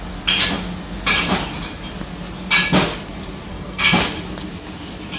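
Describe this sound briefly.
Stainless-steel manual-pneumatic bottle closing machine being handled.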